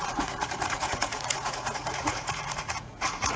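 Stencil brush pouncing and swirling gilding wax through a stencil onto canvas: a quick run of small dry taps and brushing, with a short lull about two and a half seconds in.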